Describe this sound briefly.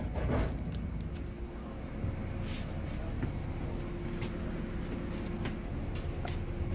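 Upper-deck interior of a double-decker bus with the engine running: a low rumble and a steady hum, with scattered clicks and rattles from the bodywork and fittings.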